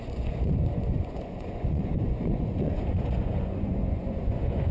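Wind buffeting the microphone on a moving bicycle: an uneven low rumble that swells in gusts, louder from about a second in.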